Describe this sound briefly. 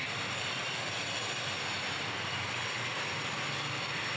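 Steady noise of road traffic, an even rushing din with no breaks.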